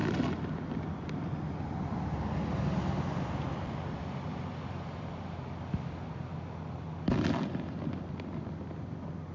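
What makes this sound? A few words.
bang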